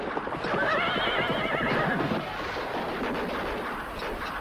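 A horse whinnies with a quavering call about a second in, lasting roughly a second and a half, over the dense, rapid hoofbeats of many horses galloping.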